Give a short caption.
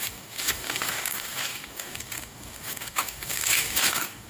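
Glossy slime with soft clay pieces mixed in, squished, stretched and folded by hand: irregular sticky crackling, popping and tearing.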